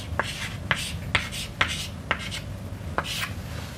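Chalk writing on a chalkboard: faint scratching strokes and light taps of the chalk against the board, a tap roughly every half second, thinning out near the end.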